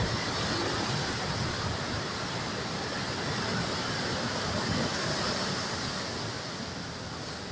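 Ocean waves breaking and foaming surf washing in, a continuous rush of water. A wave crashes loudest right at the start, another swells about four and a half seconds in, and the sound eases near the end.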